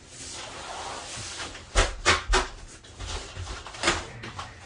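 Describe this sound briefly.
A cardboard shipping box torn open by hand: cardboard and packing tape ripping.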